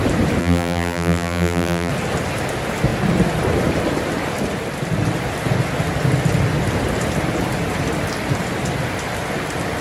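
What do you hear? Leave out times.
Heavy rain pouring steadily, with rolling thunder rumbling low several times.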